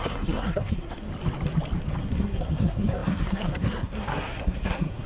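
Wind buffeting the microphone and choppy sea slapping against a small outrigger fishing boat, with a splash of water about three and a half seconds in. A faint, fast, regular ticking runs underneath.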